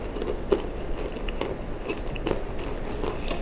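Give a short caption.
A person biting and chewing a chunk of cornstarch brick kept in the freezer, a run of sharp, crackly crunches as the hard starch breaks up in the mouth.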